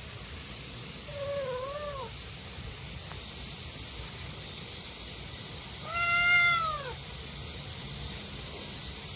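Two-month-old kitten meowing twice: a short wavering meow about one and a half seconds in, and a louder, longer meow that rises and falls about six seconds in. These are the anxious calls of a kitten left behind by its mother.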